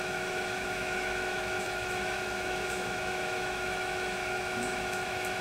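Steady background hum with a few faint constant tones over a light hiss, the electrical and room noise of the recording setup.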